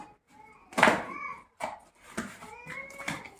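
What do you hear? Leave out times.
Cardboard box flaps being pulled and torn open by hand, with sharp clicks and rustles. Over them come short, high-pitched bending vocal sounds.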